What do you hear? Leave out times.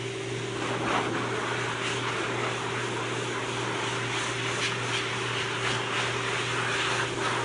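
Hose-type pet dryer blowing: a steady motor hum under a rush of air, the air noise rising and falling as the nozzle is moved over the coat.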